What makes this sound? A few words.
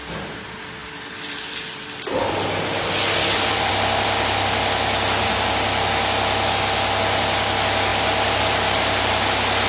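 spray washer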